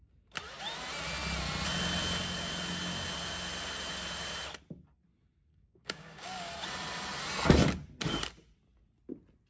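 Cordless DeWalt XRP drill with a 5mm bit drilling through a vehicle's body side panel, in two runs: a steady whine of about four seconds, then a shorter run of about two and a half seconds ending with a couple of sharp knocks.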